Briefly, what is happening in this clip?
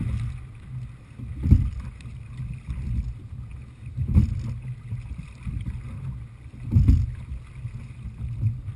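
Sculling stroke of an open-water sliding-seat rowing boat (a Little River Marine Heritage 18).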